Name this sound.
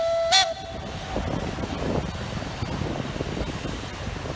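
steam whistle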